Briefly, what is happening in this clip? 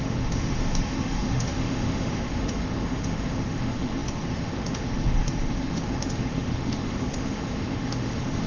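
Computer mouse clicking, many short irregular clicks while spline vertices are selected and dragged, over a steady low hum.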